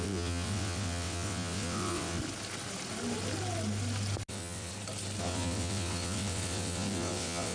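Dried shrimp in garlic-chili oil and a little water bubbling and sizzling steadily in a pan as the liquid cooks down, over a steady low hum.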